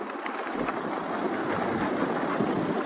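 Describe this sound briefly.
Steady road and wind noise from the 1989 Dodge half-ton pickup driving along, an even rush without a distinct engine note.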